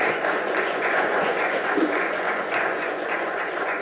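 Congregation applauding steadily, many hands clapping together.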